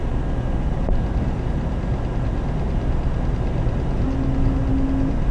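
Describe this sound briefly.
OCT eye-scanning machine running during a scan.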